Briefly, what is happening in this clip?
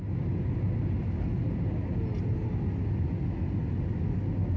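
Steady cabin noise of a jet airliner in flight.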